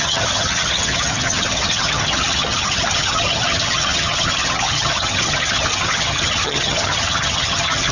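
Water trickling steadily in a garden pond or fountain.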